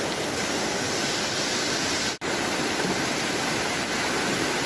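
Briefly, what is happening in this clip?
Mountain river rushing over rocks and rapids: a loud, steady rush of water.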